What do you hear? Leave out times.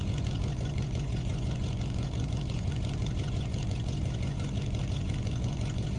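Muscle car engine idling steadily, recorded in a large room.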